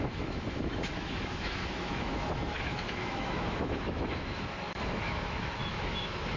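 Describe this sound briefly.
McCormick X7.624's 6.7-litre six-cylinder diesel tractor engine running steadily.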